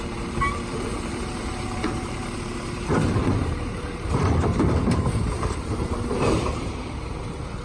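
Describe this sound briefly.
Automated side-loading garbage truck working at the curb: its diesel engine running and air brakes hissing, with a series of sharp bangs and clatters as the hydraulic arm grabs, lifts and empties the wheeled carts.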